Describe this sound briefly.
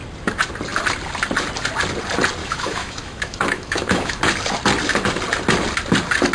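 A dog splashing and sloshing water in a plastic paddling pool while pushing a ball around in it.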